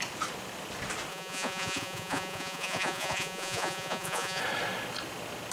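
Computer keyboard typing, with a mouse click near the end: light, irregular clicks.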